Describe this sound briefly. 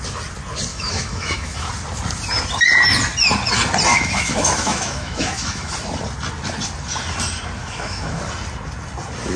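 XL American Bully puppies and an adult dog play-fighting: scuffling and panting.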